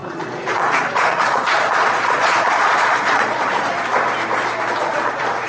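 Audience applauding, starting about half a second in, strongest over the next few seconds and thinning out toward the end.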